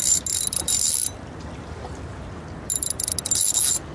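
Ultralight fishing reel running in two bursts, a high mechanical whir with fine clicking: a longer one ending about a second in, then a shorter one about three seconds in.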